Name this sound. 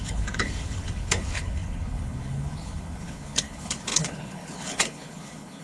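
vehicle engine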